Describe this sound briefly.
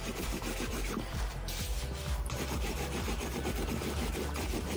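Plastic rolling pin rolled back and forth over dough on a silicone baking mat: a repeated rubbing in short strokes.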